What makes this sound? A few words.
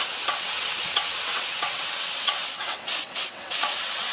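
spray gun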